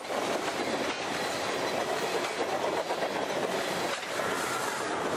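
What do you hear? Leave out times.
Loaded tank cars of a freight train rolling past close by, wheels clicking over the rail joints.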